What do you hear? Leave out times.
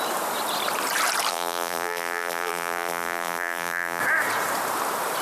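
Waves washing over a pebble shore in a steady hiss, with seabirds calling over it.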